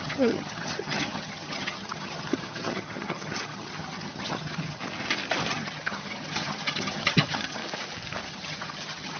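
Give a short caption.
Footsteps rustling through fallen leaves and grass, in an irregular run of crunches and scuffs.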